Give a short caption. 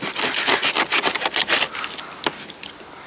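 Small clicks and taps of fishing tackle and bait being handled on a kayak while rigging up.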